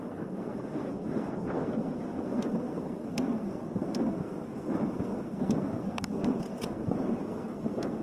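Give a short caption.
Wind buffeting the microphone of a camera on a road bicycle at riding speed, over steady tyre rumble on asphalt.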